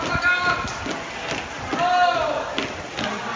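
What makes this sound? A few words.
marching cadets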